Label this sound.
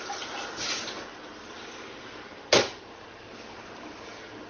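water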